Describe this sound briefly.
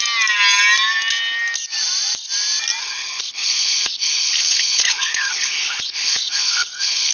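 MIG welder arc crackling and hissing steadily as joints in a frame of square metal tubing are welded.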